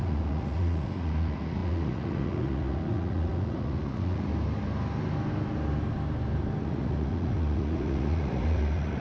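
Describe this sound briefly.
ADL/ADC class diesel multiple unit's diesel engines running under power as the railcar set pulls away and passes close.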